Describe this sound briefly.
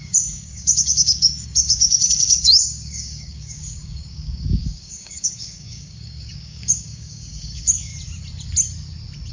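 Sunbirds calling: a steady stream of short, high, sharp chirps.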